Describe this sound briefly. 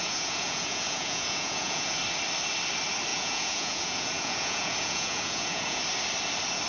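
Blue Angels F/A-18 Hornet jet engines (General Electric F404 turbofans) running on the ground: a steady, loud rushing sound with a high, even whine over it.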